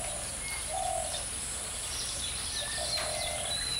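A dove cooing: four short, low coos in a row, with faint chirps of other birds in the background.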